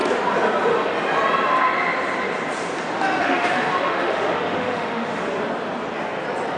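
Crowd of spectators and coaches in a large gym hall, many voices chattering and calling out at once, with short shouts standing out, slightly louder in the first half.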